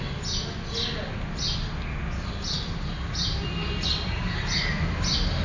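A small bird calling faintly, short falling chirps repeated a little under twice a second.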